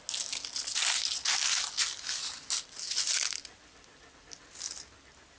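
Footsteps crunching through dry eucalyptus leaves, bark and loose stones on a slope, a quick run of uneven crunches that stops about three and a half seconds in, with one faint crunch a second later.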